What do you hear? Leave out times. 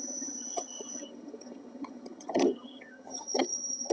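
Lockable plastic diesel-tank cap on a John Deere 5045D tractor being twisted open by hand.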